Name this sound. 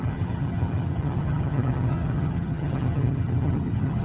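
car horn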